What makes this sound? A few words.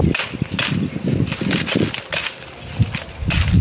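knocking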